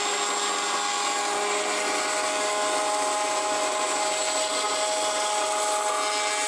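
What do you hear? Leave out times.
Table-mounted wood router running steadily at full speed with a high whine while wooden strips are fed past the bit to lightly chamfer their edges. The cutting changes the sound over two long passes, each ending in a brief dip.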